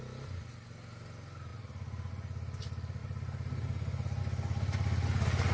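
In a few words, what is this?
motorcycle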